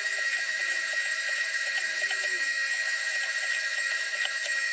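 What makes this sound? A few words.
power tool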